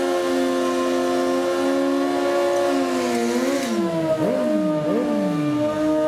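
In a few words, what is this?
motorcycle engine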